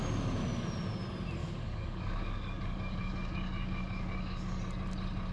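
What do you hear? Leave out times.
Heavy dump truck's diesel engine running at steady raised revs.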